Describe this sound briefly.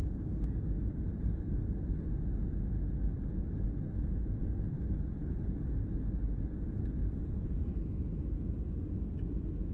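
Steady low rumble of a jet airliner taxiing, heard from inside the passenger cabin, with the engines at low power.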